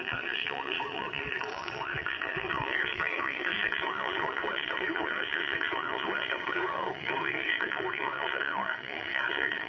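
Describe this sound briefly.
A voice reading an Emergency Alert System severe thunderstorm warning without a break, in a thin, narrow radio-like sound, played back through a computer's speakers.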